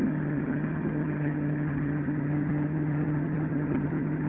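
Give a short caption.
PVS 125 H micro-cut emulsifier, a 15 kW fine-cutting machine, running steadily under load while it emulsifies hollandaise sauce.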